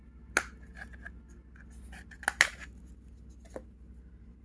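Sharp plastic clicks and snaps from a KGTEL i9 feature phone's back cover being pried and worked off by hand. There are a few separate clicks, the loudest a quick double snap a little past halfway.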